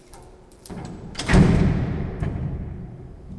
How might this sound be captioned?
Big Metallic door
Recorded this sound with a Zoom H4n pro on Silo-auto in Oporto, Portugal.
closing, door, doors, metallic-door, open, outdoor, shut, slam